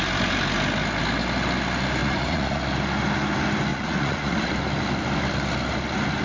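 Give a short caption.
John Deere 9520 4WD tractor's 12.5-litre six-cylinder diesel engine running steadily, its deep note shifting slightly now and then.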